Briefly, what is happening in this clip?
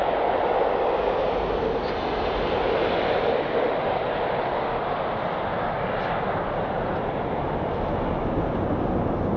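Boeing 777-300 jet engines during a snowy landing rollout: a steady, loud rush and rumble, with a blurred hum that slowly drifts in pitch.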